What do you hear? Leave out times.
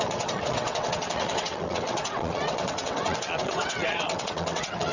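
Roller coaster chain lift: a steady, rapid clatter of the lift chain and anti-rollback ratchet as the train climbs the lift hill, with riders' voices and a few shouts over it.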